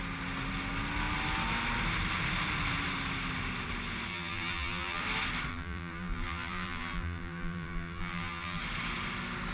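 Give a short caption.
Snowmobile engine running at trail speed, its pitch rising and falling as the throttle changes, with wind rushing over the helmet-mounted camera.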